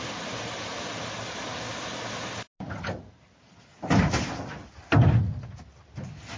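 Steady rush of a small woodland waterfall cascading over rocks, which cuts off suddenly a little under two and a half seconds in. Hollow knocks and thumps of an aluminum canoe hull follow as someone steps and climbs into the boat, the loudest about four and a half seconds in.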